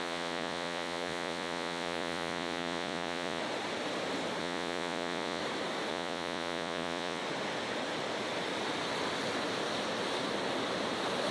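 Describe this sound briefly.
Sea surf washing steadily against a rocky shore, an even rushing noise.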